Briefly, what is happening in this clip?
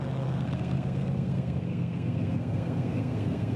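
Hot rod and classic car engines running as the cars roll slowly past, a low steady engine note.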